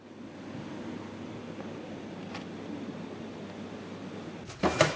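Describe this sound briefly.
Hospital indoor ambience: a steady low hum.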